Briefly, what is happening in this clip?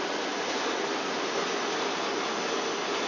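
Wire EDM machine's work tank filling with water on rapid fill: a steady rush of water churning in the tank.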